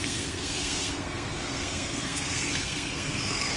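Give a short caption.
Scania truck's diesel engine and road noise while driving.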